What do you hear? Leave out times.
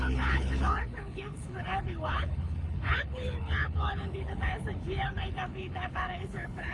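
A woman talking continuously, with a low rumble of street traffic behind her.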